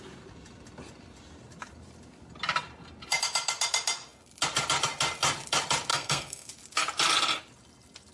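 Rapid, sharp, ratchet-like clicking in three quick runs, starting about two and a half seconds in and stopping about a second before the end.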